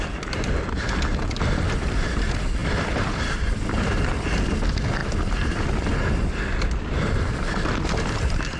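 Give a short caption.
Mountain bike rattling over a rough dirt trail at speed, with steady wind buffeting the microphone and many small clatters from the frame and tyres.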